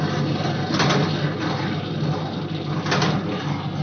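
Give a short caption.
Automatic dough twist machine running.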